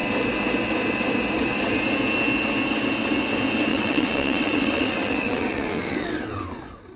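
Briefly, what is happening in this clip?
LILPARTNER tilt-head stand mixer running steadily with its whisk attachment turning in the stainless steel bowl.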